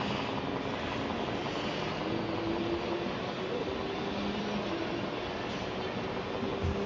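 Scale RC semi-truck running along a model road, a steady mechanical rumble with a low hum that comes and goes, over the constant background noise of the hall.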